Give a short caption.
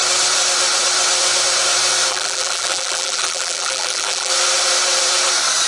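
Angle grinder and drill running together: the grinder's disc grinds down a gear spinning in the drill's chuck, which serves as a makeshift lathe.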